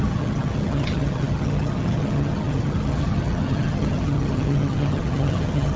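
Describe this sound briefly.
Corvette C8's V8 engine idling steadily with a low hum.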